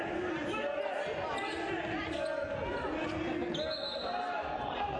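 Basketball game sounds in a gymnasium: a ball bouncing on the hardwood floor among many shouting voices from players and spectators. About three and a half seconds in, a referee's whistle sounds and holds for about two seconds, stopping play for a foul.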